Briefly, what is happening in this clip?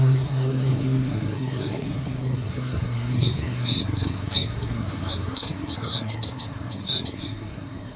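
Small birds chirping.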